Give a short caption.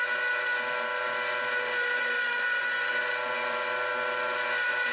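Electric meat grinder's motor running with a steady whine while grinding venison and beef brisket on the first, coarse grind.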